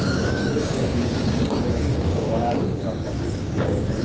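Several electric RC touring cars running on a track: high-pitched motor and gear whines that rise and fall in pitch as the cars accelerate and brake, over a steady background noise.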